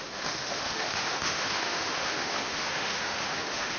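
A church congregation applauding, building about half a second in and then holding steady.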